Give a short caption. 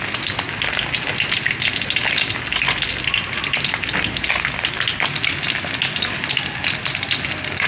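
Whole yellowtail scad frying in shallow oil in a metal wok.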